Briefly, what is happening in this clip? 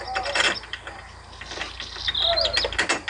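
Scattered clicks and knocks of parts being handled during assembly of a cordless lawn mower, with birds chirping in the background.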